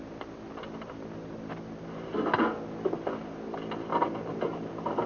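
A few scattered knocks and bumps of men moving and climbing through a B-17's bomb bay, the strongest about two and a half seconds in, over the steady hum of an old film soundtrack.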